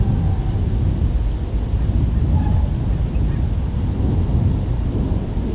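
Wind buffeting the microphone, an irregular low rumble, with a brief faint high note about two and a half seconds in.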